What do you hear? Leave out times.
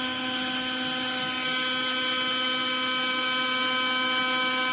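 The spindle of a home-built PrintNC Pro CNC router whines steadily while its endmill cuts the outside contour of a 6061 aluminium plate.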